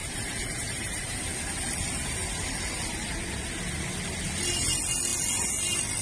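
Steady wash of rain and floodwater with motorcycle engines running low underneath. About four and a half seconds in, the sound changes abruptly.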